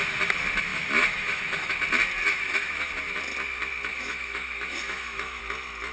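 Dirt bike engines and riding noise as the bikes slow down. From about two and a half seconds in they settle to an uneven, wavering idle that fades off gradually.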